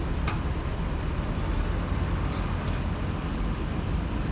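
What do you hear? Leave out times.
A bus engine idling with a steady low rumble over street traffic.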